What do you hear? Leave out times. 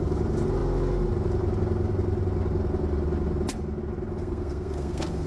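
Mini jetboat's two-stroke engine running hard.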